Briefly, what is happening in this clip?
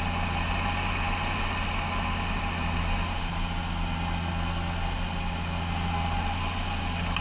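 Fendt 714 tractor's six-cylinder diesel engine running steadily under load while pulling a land leveler across a field.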